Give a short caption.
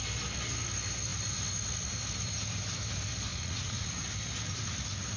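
Diesel-electric locomotive of a container freight train running as it comes up and passes, a steady low engine rumble.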